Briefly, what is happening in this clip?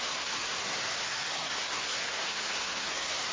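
Steady, even hiss like falling rain, unchanging throughout.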